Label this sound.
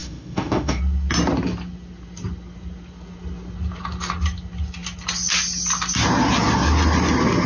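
torch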